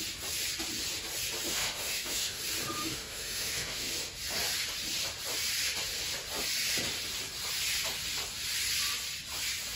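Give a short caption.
Felt whiteboard eraser wiping across the board in quick back-and-forth strokes, a dry rubbing hiss as the writing is cleared.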